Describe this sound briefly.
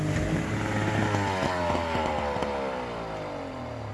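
An engine revs.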